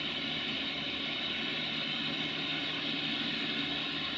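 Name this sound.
steam locomotive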